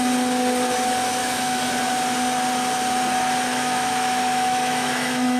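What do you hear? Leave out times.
Three-head CNC mortising machine (Zhan Fei SDC-1500) running.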